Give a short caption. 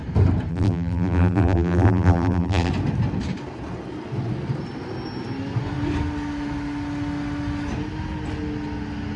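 Freightliner Econic SD McNeilus rear-loader garbage truck at work.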